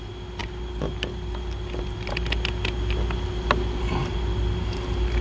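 Scattered light clicks of a hand wire stripper-crimper working the ends of trailer-wiring power wire to fit butt connectors, over a steady low hum.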